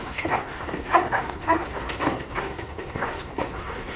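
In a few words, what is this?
puppies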